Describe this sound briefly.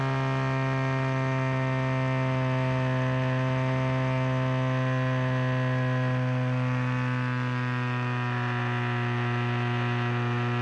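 DLE 20 single-cylinder two-stroke petrol engine of a radio-controlled model plane, turning an APC 16x8 propeller in flight, heard up close from on board. It runs steadily.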